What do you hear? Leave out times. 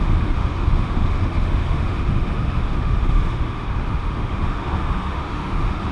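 Motorcycle riding at road speed.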